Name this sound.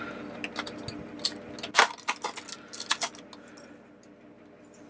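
plastic wrap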